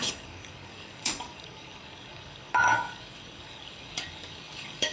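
Thick potato and tomato-masala gravy sizzling steadily in a stainless steel pan while a steel spoon stirs it. There are a few sharp clinks of the spoon against the pan, the loudest about halfway through with a brief metallic ring.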